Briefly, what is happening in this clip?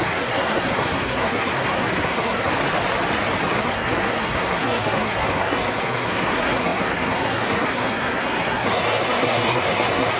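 Small creek running over rocks and little cascades.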